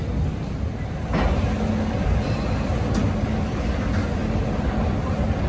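Escalator running: a steady low mechanical rumble with a faint hum, stepping up in loudness after a sharp click about a second in.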